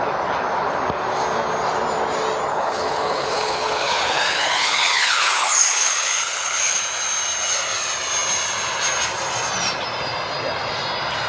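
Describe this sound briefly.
Freewing F-18 90 mm electric ducted fan RC jet in flight: a steady high-pitched fan whine over rushing air.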